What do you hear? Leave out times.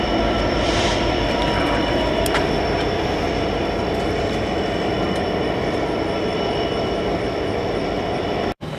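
Norfolk Southern diesel locomotive running as it moves away into a rail tunnel: a steady, dense rumble that slowly fades, with scattered sharp clicks and clanks.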